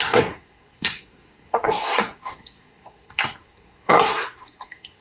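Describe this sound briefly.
Wooden spoon adding saucy cooked ground beef to a disposable foil pan.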